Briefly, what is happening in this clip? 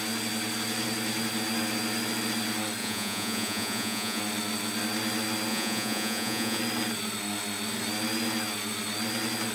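Tricopter's three electric motors and propellers, heard close up from the phone mounted on the craft, buzzing with a high whine over them. The pitch rises and falls as the throttle changes.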